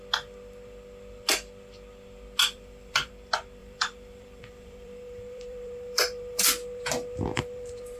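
A pet Eurasian red squirrel scrambling on and down its wire cage: faint, scattered sharp clicks and taps about once a second, then a quick run of scratchy taps near the end as it climbs down the cage front.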